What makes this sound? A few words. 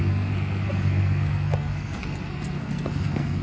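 motor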